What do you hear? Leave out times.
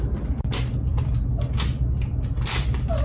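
A metal spoon tapping and scraping against a plastic blender jar as a wet ground-meat mixture is scooped out.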